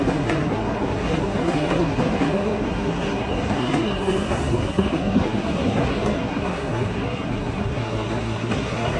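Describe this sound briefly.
R160 subway train pulling into an underground station: wheel and rail rumble building as it comes in.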